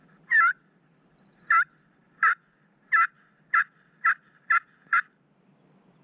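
Knight & Hale Stranglehold slate turkey call worked with a wooden striker, giving a run of eight yelps that come faster toward the end.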